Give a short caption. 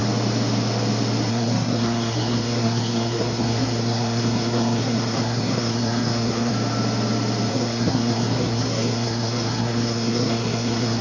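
JR East E657 series electric train standing at the platform, its onboard equipment giving a steady, unchanging hum with a low drone.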